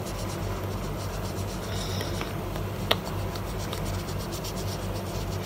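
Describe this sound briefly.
Felt-tip marker rubbing over a velvet colouring sheet, a faint soft scratching as green is blended into the tree.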